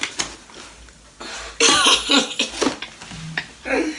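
A person's voice laughing and exclaiming in bursts, loudest near the end, after a few light clicks at the start.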